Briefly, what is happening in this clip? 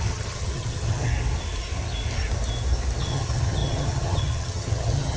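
Wind rumbling on the microphone.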